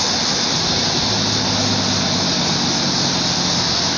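Union Pacific diesel freight locomotives approaching from a distance: a faint low, steady engine drone that firms up about a second in, under a steady high hiss.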